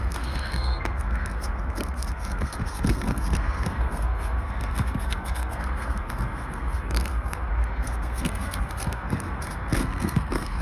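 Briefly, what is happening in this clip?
A wooden stick scraping and picking into the potting soil of a black walnut root ball, crumbling it loose with soft irregular scratches and small ticks over a low steady rumble.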